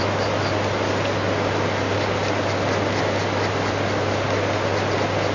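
Coloured pencil scratching faintly on hot-pressed watercolour paper in quick, short, light strokes, about four to five a second, as fur is shaded in.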